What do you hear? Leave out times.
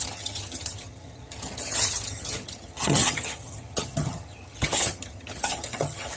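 Plastic packaging bags and a cardboard box being handled: irregular crinkling and rustling of plastic, with scattered taps and knocks of cardboard flaps and parts being lifted out.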